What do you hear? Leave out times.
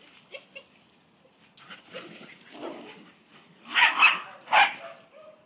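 Dogs playing rough, barking.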